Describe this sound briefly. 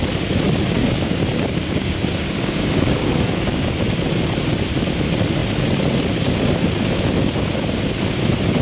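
Steady wind noise on the microphone of a riding 2003 Harley-Davidson V-Rod, with the bike's liquid-cooled Revolution V-twin running steadily underneath.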